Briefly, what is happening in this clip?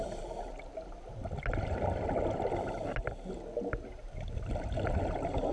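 Muffled underwater sound through a waterproof camera housing.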